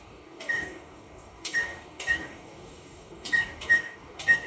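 Oven control panel on a gas range beeping as its touch keys are pressed to set a 375° preheat: six short beeps, each with a faint button click, at uneven intervals.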